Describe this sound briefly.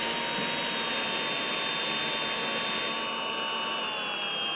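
Cordless drill running a new, sharp small bit through a bolt held in a vise.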